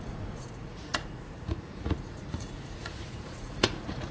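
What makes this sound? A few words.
clicks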